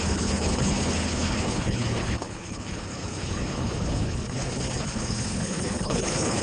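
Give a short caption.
Racing kart engine at full throttle, heard from onboard the kart.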